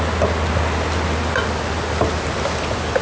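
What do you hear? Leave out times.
Scattered knocks and taps of a wooden bee package being handled on top of a hive.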